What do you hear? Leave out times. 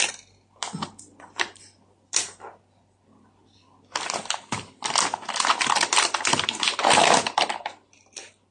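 Plastic and foil packaging rustling and crinkling in several bursts as a bag of ground coffee is pulled from a plastic container and opened.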